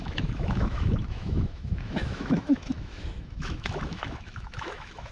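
Water splashing and knocks against the kayak as a hooked trout is brought alongside and netted, over wind on the microphone. Two brief loud knocks come close together about two and a half seconds in.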